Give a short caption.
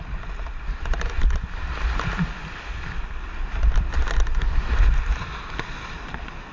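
Whitewater rapid rushing as a kayak paddles down through it, with paddle strokes and spray splashing over the action camera and a heavy low rumble of water buffeting the microphone.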